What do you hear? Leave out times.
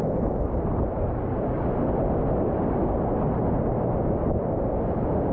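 Whitewater rapids rushing and splashing around a kayak, heard from a camera on the boat.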